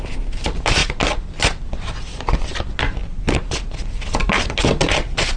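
Tarot deck being shuffled by hand: a run of short, irregular card snaps and flicks as cards slide off and slap against the pack.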